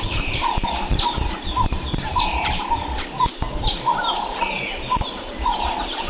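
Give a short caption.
A dawn chorus of many wild birds calling over one another.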